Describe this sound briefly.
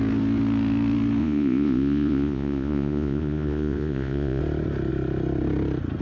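Honda TRX450R quad's single-cylinder four-stroke engine running hard under throttle, revving up and easing off again and again as it rides.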